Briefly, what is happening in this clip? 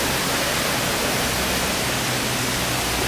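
Steady rush of a waterfall and the rocky creek below it, an even, unbroken hiss.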